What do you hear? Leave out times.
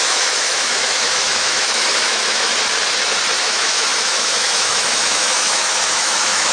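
Several model trains running on floor-laid track: a steady whir and rumble of wheels and motors.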